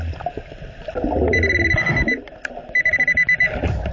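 Nokta Makro PulseDive underwater metal detector beeping: a high tone pulsing rapidly, in two short bursts about one and a half and two and a half seconds in, signalling a metal target under the sand.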